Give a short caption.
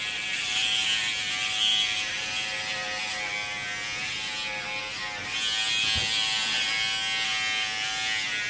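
Electric shaver buzzing steadily as it is run over the legs.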